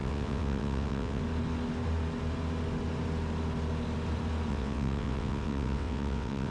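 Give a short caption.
Twin Honda outboard motors running steadily at cruising speed, pushing a small boat, with the rush of churned water from the wake.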